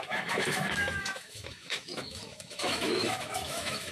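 Doves cooing in the background, with a single sharp click just under two seconds in as starter motor parts are handled.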